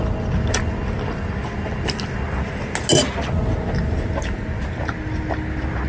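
Plastic spoon clinking and scraping against a cereal bowl, with small clicks throughout and one sharp, loud knock about halfway in as the spoon is set down in the bowl.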